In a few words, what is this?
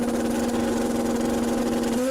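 motorcycle engine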